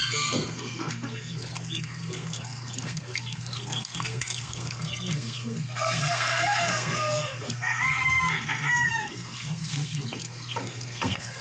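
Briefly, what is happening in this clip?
Caged quails chirping and calling.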